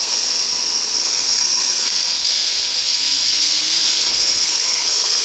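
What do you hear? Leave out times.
Rollers of a long roller slide rattling and whirring under a rider sliding down, with a steady high whine over the rattle.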